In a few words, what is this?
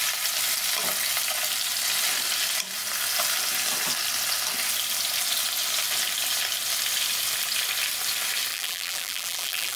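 frying food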